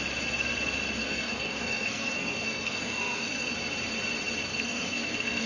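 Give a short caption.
Haas CNC lathe starting its cycle.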